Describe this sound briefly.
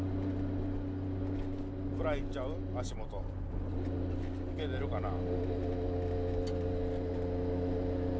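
Nissan Skyline GT-R's RB26 twin-turbo straight-six heard from inside the cabin, pulling steadily under part throttle, its exhaust note quietened by an inner silencer and carrying forward from the rear of the car.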